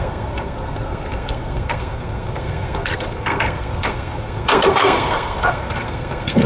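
Light metal clicks and clinks of a coilover shock, its spacer and tether being handled and fitted at the lower control arm, with a louder clatter about four and a half seconds in. A low steady hum lies underneath.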